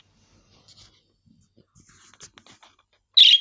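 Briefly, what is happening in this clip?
A budgerigar chirping. First comes a fast, scratchy run of about fifteen chirps in little clusters.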